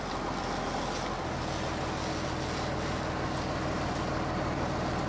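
A fishing boat's engine running steadily under way, with wind and water noise; its note shifts lower about a second in.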